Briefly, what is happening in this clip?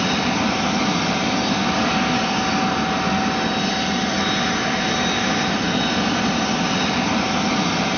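Jet turbine running steadily at idle.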